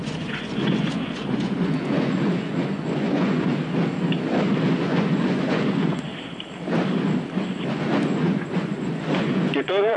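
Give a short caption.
Hundreds of massed parade drums beaten together, a dense rumbling din of overlapping strokes.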